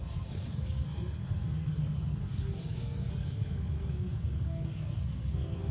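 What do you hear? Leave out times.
Forest ambience: a steady low rumble with scattered short, high chirps of wild birds and insects.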